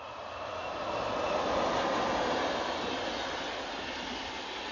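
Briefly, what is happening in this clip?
A VR Sr1 electric locomotive hauling double-deck InterCity coaches passes by.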